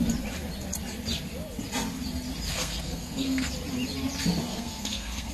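Scattered light clicks and taps from the plastic casing of a StarTimes TV remote control being handled and worked open, over a low steady hum, with short low tones coming and going in the background.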